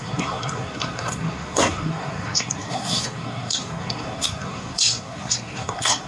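Eating rice and curry by hand: chewing with wet mouth smacks and clicks at irregular intervals, the loudest about two seconds and five seconds in.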